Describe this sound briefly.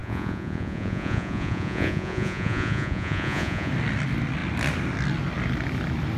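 Motocross dirt bike engines revving up and down as the bikes race over a dirt track.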